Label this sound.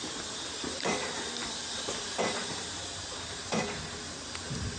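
click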